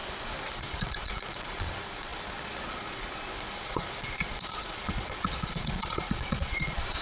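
Typing on a computer keyboard: a short run of keystrokes about half a second in, a single louder click about four seconds in, then a quicker, denser run of keystrokes over the last three seconds.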